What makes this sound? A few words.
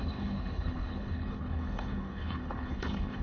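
tennis court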